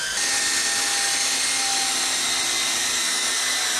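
Battery-powered electric model helicopter running steadily, a motor-and-rotor whine of a few steady tones over a hiss that picks up about half a second in.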